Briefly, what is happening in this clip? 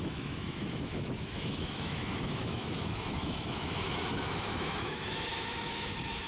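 Boeing 737-800's CFM56 jet engines whining at taxi power as the airliner rolls past, over a steady low rumble.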